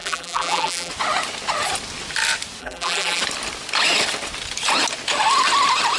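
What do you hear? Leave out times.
Brushless electric motor (Hobbywing EzRun 13T) of a Traxxas Stampede 2WD RC truck whining as it is throttled.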